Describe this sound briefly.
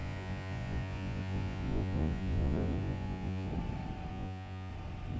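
Case IH CVX tractor's diesel engine running hard under load as it drags a weighted tractor-pulling sled.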